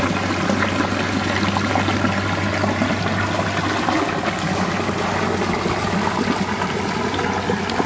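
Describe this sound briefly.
Live eels squirming in a bucket of mud and water, making scattered wet slaps, squelches and small splashes.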